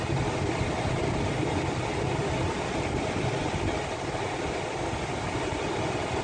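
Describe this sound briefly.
Car cabin noise while driving.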